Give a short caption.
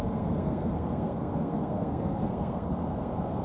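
Steady low rumble of road and engine noise inside a moving car.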